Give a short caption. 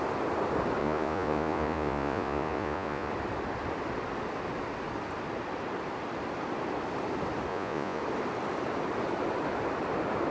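Ocean surf breaking and washing up a sandy beach: a steady rush of water that slowly swells and eases as the waves come in.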